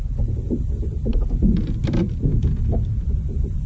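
Low, steady rumble on a bass boat, with a few light knocks and taps from the deck.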